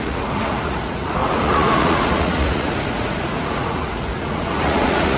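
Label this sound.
rowing machine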